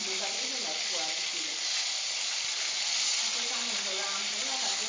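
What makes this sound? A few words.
frying food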